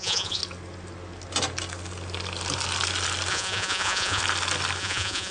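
Dried fryum snack pieces dropped into very hot oil in a frying pan, sizzling, the sizzle swelling from about two seconds in and holding steady. A brief rustle comes at the start.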